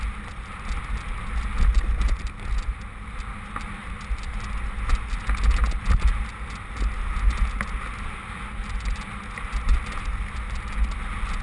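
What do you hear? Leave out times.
Wind buffeting the camera microphone over the rattle and clatter of a Specialized Demo 8 I downhill mountain bike running down a wet, muddy trail, with several heavier knocks from the bike hitting bumps.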